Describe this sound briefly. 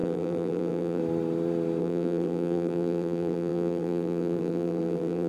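A man chanting a mantra as one long, steady low tone.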